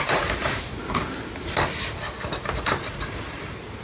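Thin wooden strips being handled on a cutting mat: a few faint, scattered clicks and taps as the wood is set down and moved about.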